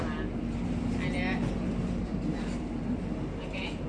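Steady low hum and rumble inside an airport rail-link train carriage, with faint voices.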